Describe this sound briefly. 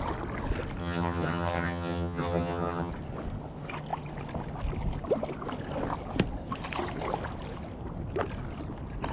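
Water and handling noise aboard an inflatable packraft: a steady rush with irregular knocks and rubbing sounds throughout.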